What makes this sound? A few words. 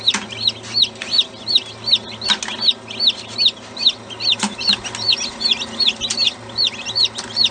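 chick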